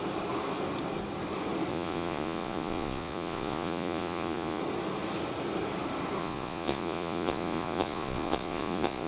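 Steady rushing background noise. Near the end, five light metallic taps about half a second apart, from a small steel hand tool striking the mokume gane disc on the anvil.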